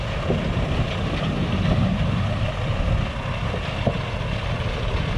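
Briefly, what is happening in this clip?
Engine-driven corn harvest machinery running steadily: a continuous loud engine and machine din with no break.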